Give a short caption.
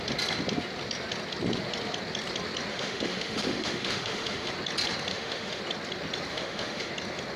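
Vintage stationary engine running, heard as a steady mechanical clicking clatter over a low hum.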